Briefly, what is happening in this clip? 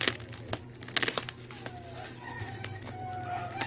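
Chickens clucking and roosters crowing in repeated bouts, over the crinkle of bubble wrap and plastic being unwrapped by hand, with sharp snaps. A steady low hum runs underneath.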